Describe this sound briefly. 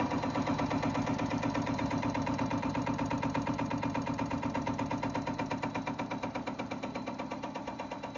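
ZQYM 6320H EUI/EUP injector test bench running: its drive motor hums steadily while the injector under test fires in a fast, even ticking.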